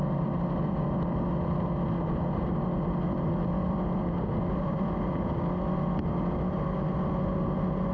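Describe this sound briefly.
Racing powerboat's engine running hard at full speed.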